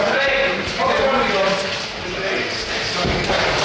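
Voices calling out around a boxing ring, not clear enough to make out as words, with a couple of sharp knocks near the end, typical of boxers' feet or gloves.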